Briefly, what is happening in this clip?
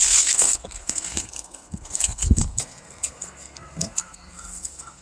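An arborist's climbing rope being handled and pulled down against the tree trunk.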